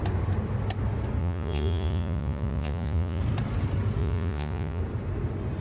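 Soda fountain dispenser pouring fizzy mint (pudina) soda from its nozzle into a paper cup: a steady hiss with scattered small ticks, over a continuous low rumble of road traffic.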